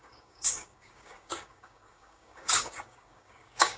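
A person chewing a mouthful of pork curry and rice close to the microphone, heard as about five short, sharp mouth sounds roughly a second apart.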